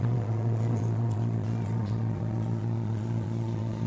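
Steady low hum of a running engine, holding one constant pitch, with a few faint clicks over it.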